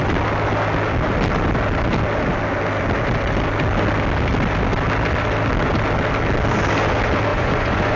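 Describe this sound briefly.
Motorcycle engine running steadily at road speed, buried in loud wind rush on the microphone.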